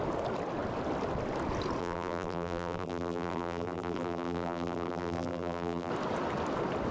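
Fast, shallow mountain river rushing over rocks through a riffle: a steady, even rush of water.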